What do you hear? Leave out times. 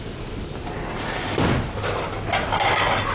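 Kitchen clatter of a large porcelain plate and cutlery on a stainless-steel counter.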